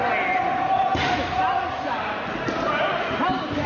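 Dodgeballs being thrown and striking in a gymnasium, one sharp smack about a second in and a few lighter knocks near the end, over players' voices calling out.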